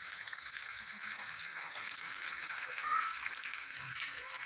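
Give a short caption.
Water from a newly drilled borehole well pouring in a steady stream out of the outlet pipe and splashing onto the stones and wet ground below.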